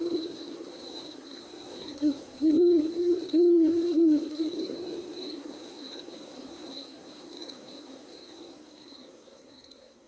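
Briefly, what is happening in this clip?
An owl hooting.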